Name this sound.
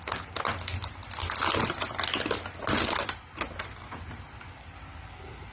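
plastic packaging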